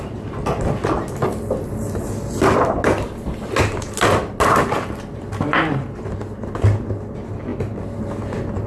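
Cardboard L.O.L. Surprise! O.M.G. doll box being handled and turned over: a run of sharp taps, knocks and scrapes against the box, most of them between about two and a half and five and a half seconds in.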